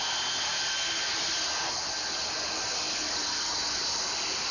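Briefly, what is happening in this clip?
A diesel pickup truck at full throttle pulling a sled, its engine and turbo giving a loud, steady, hissing whine.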